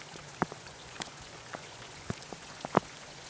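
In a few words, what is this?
rain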